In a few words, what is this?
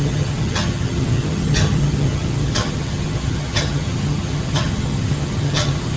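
clock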